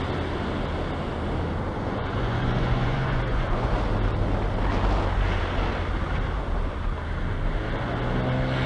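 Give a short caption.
Wind rushing over the microphone of a camera mounted on a hang glider in flight.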